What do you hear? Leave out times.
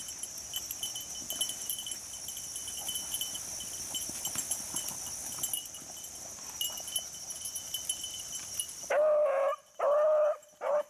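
Beagle hound baying on a scent trail.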